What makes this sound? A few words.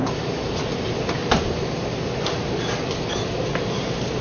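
clicks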